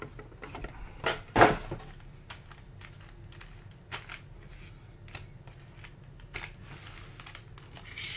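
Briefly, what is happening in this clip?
Trading-card packs and a Panini Prizm mega box being opened by hand: crinkling and tearing of foil wrappers and cardboard, with cards being shuffled and handled.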